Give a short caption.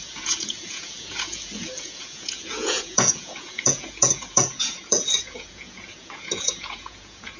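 A man chewing spaghetti.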